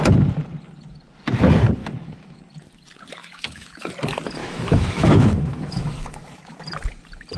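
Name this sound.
water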